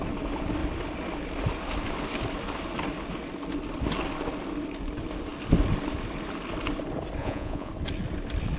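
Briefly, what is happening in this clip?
Bicycle ridden over a rough, rocky dirt trail: the tyres rumble over stones and bumps, with frequent sharp knocks and rattles from the jolts over a steady low hum.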